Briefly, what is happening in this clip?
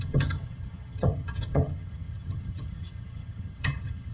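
Light metal clicks and taps from working the spring plunger out of the spring tube of a Remington Sportsman 48 shotgun.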